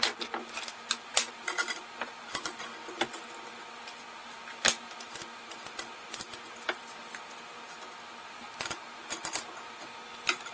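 Irregular metal clicks and clinks of a fence tension band, bracket and bolt being handled and fitted onto a galvanized steel fence post, its nut being turned partway tight.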